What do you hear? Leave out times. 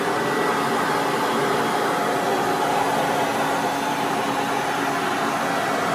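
Hoover Commercial Dual Purpose upright vacuum cleaner running steadily at full power: a loud, fairly low hum rather than a high-pitched scream, reading about 88 to 89 decibels close up.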